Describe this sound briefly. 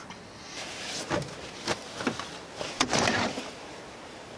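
Camping bedding being laid out in the back of an SUV: a sleeping pad, blanket and sleeping bag rustling and rubbing against the cargo floor, with irregular knocks and bumps of gear.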